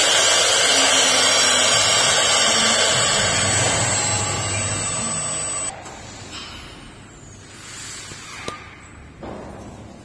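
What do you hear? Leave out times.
CNC router spindle running with a steady high whine while its bit engraves an MDF sheet.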